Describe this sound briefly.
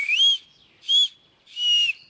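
Bark whistle (Maienpfeife) played: several held notes whose pitch bends down and back up.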